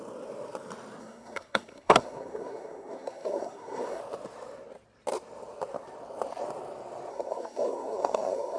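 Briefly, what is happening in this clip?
Skateboard wheels rolling on smooth concrete, broken by sharp clacks of the board striking the ground.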